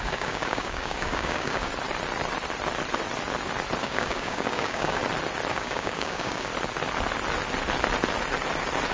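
Steady rain falling on a wet road and the plants beside it: an even hiss sprinkled with many small drop ticks.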